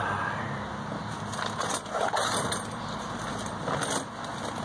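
Short rustles and shuffles, four or five of them, as a person moves and settles into a folding camp chair, over a steady background hum.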